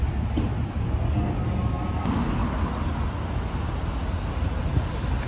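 Road traffic on a city street: a steady low rumble of passing cars.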